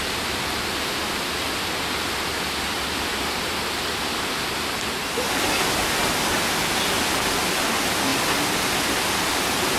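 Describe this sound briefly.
Waterfall: white water plunging onto rocks in a steady rush.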